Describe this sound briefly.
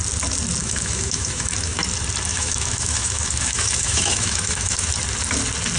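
Chicken kabab patties frying in hot oil.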